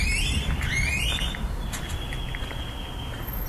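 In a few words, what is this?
bird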